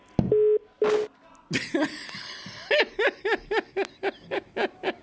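Two short beeps of a telephone busy tone on the phone line, the call cut off. Then laughter sets in about one and a half seconds in, in quick repeated bursts of about four a second.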